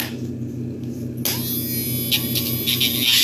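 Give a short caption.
Electric pet nail grinder with a metal grinding bit running with a faint steady hum, with a few light clicks.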